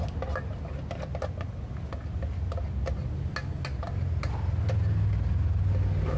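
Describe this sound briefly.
Silicone spatula scraping and tapping against an enamel bowl as egg-yolk batter is scraped out into whipped egg white, making irregular light clicks and knocks.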